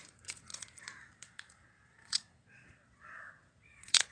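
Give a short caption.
Glossy black plastic chocolate-bar wrapper crinkling as it is handled and turned over, with three sharp crackles.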